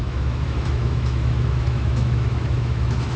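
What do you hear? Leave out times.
Steady low hum under an even wash of background noise from a boxing arena.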